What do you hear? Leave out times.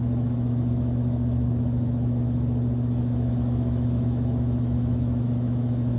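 Electric fan running steadily: a constant low hum over an even rush of air.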